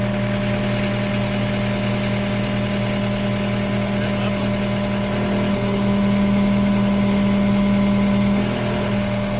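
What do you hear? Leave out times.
John Deere 316GR skid steer's diesel engine running steadily close by, its sound swelling and easing a few times as the machine is worked.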